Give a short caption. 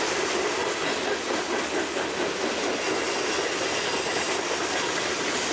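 Freight train's covered hopper cars rolling past at close range: a steady rush of steel wheels on rail with clickety-clack over the rail joints.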